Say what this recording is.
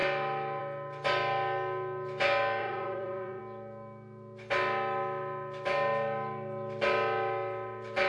Sound effects > Other
Greek Orthodox Church bell call to 6pm vesper
Recorded 20 meters away from Our Lady Evangelistria of Tinos belfry. The hammer action can be heard before each strike. Recorded using the Zoom H2essential recorder.
exterior, Orthodox, Bells, Vesper, Greek, Ring, Cathedral, Chime, Bell, Church, Call